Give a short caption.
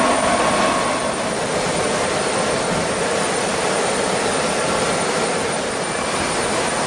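Airliner turbofan jet engine running steadily.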